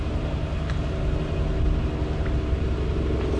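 A low, steady engine hum with a few faint clicks scattered through it.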